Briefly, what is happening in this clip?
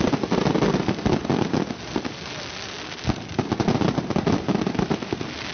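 San Severo-style daytime fireworks battery (batteria sanseverese): a dense, continuous run of loud bangs and crackles from bursting shells and firecrackers. It comes in long waves.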